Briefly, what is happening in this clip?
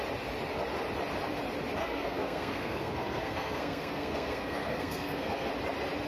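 Express passenger train running through a station at speed without stopping.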